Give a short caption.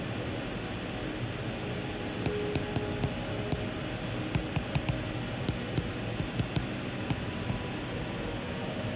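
A stylus tapping and sliding on a tablet's glass screen during handwriting, heard as irregular light ticks over a steady fan-like hum.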